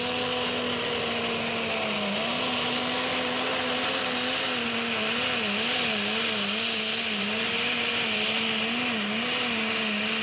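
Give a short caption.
Pro Stock pulling tractor's turbocharged diesel engine running loudly at a lower pitch.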